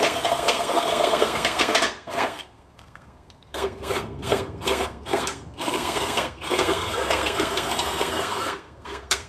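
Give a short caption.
Cordless drill boring holes in a car's front fender: first a run of short trigger pulses.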